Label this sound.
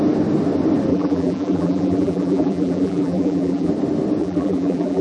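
wind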